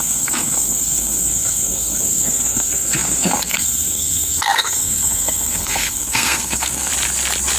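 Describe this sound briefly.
Steady, high-pitched chirring of a forest insect chorus.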